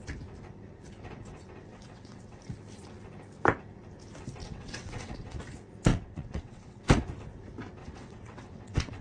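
Chef's knife cutting up a raw whole chicken on a plastic cutting board: a few sharp knocks of the blade hitting the board, spaced a second or two apart and loudest about two thirds of the way through, with quieter ticks and handling sounds between.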